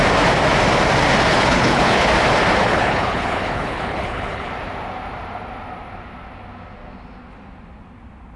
Limburg Süd, ICE Bahnhof / station - ICE3 Durchfahrt, / ICE3 high speed train passing
andere Richtung / other direction
(Zoom H2, builtin mics, 120°)